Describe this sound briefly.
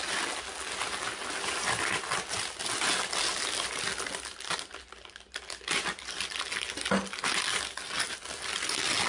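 Packaging crinkled and unwrapped by hand.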